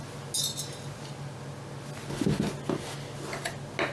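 A short ringing metal clink about half a second in, as the claw hammer used for pulling upholstery tacks is put down against metal. Then a few soft knocks and handling of the fabric-covered chair seat, with a sharp click near the end.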